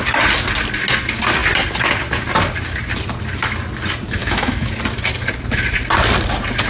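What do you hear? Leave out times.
Vertical blind slats clattering and knocking irregularly as a rabbit dashes through and against them.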